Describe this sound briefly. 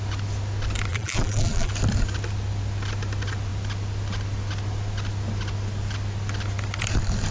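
Handling noise of a felt-tip eyeliner pen moved about close to the microphone.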